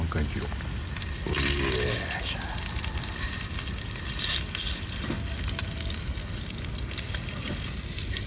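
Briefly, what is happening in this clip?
Food sizzling in a frying pan.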